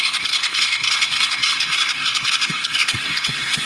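Small go-kart engine being cranked over by its electric starter with no fuel in it: a steady whir with even compression thumps several times a second. It is turning over to test whether a spark plug shimmed into a stripped plug hole holds.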